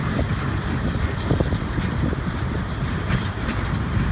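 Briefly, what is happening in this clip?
Freight cars of a welded rail train, flatcars loaded with long ribbon rail, rolling past on the track: a steady rumble of wheels on rail with scattered short clicks.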